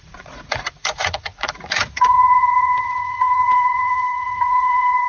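A replacement key going into a 2005 Dodge Durango's ignition lock and turning, with a burst of sharp clicks and rattles, followed about two seconds in by the dashboard warning chime as the ignition switches on: a pure ding that repeats about every second and a quarter, each ring fading slowly into the next.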